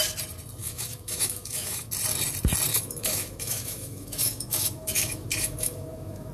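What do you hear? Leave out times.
Steel perforated skimmer stirring a dry fried snack mix in a glass bowl.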